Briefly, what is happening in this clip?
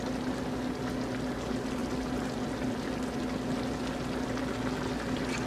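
Skillet of pink salmon and eggs simmering steadily in its liquid, a continuous bubbling sizzle, with a steady low hum underneath.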